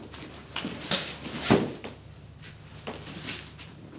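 Cloth rustles and bare-foot shuffles on foam mats as two people in karate uniforms settle back into a facing stance, a handful of short brushing sounds with one louder thump a little before halfway.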